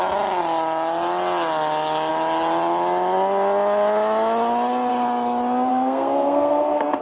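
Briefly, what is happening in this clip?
Honda CRX land-speed car accelerating hard away at full throttle, its engine note climbing in pitch through each gear and dropping back at every upshift, several times over.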